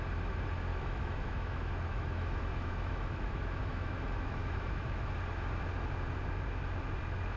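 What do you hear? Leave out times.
Steady, unbroken rumble of a moving vehicle, heaviest in the low end, with no change in pace.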